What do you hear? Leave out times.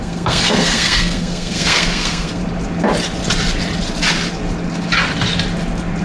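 Handfuls of chopped purple kale and purple carrot strips scooped off a plastic cutting board and dropped into a pan of curry liquid, giving about ten short, irregular rustles and scrapes over a low steady sizzle from the pan.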